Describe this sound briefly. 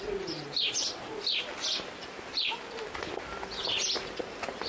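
Small birds chirping.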